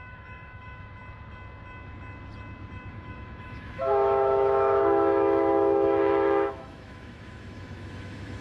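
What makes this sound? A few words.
train horn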